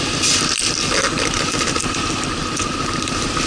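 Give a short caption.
Scattered sharp clicks and light scrapes of fishing tackle being handled (pliers and a plastic tackle box) while a hooked fish is freed, over a steady background hiss of river water.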